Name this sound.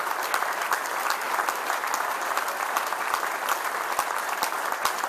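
applause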